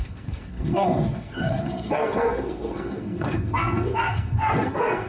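Caucasian Shepherd dogs giving a run of short yips and barks, starting about half a second in and coming closer together toward the end.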